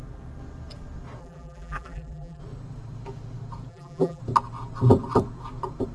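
A handful of light knocks and clicks, bunched together past the middle, from small plywood model-ship parts and tools being handled on a workbench, over a steady low hum.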